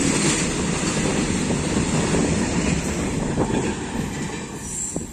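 A goods train of BOXN open wagons rolling past, its wheels rumbling and clattering steadily on the rails. The noise fades about four and a half seconds in.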